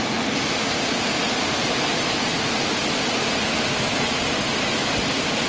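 Waterfall pouring over rocks into a plunge pool close by, a steady, even rush of water.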